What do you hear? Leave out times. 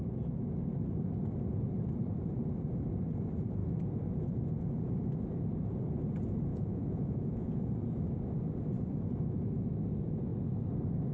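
Steady cabin noise of a jet airliner at cruise altitude, the even rush of airflow and engines heard from inside the cabin.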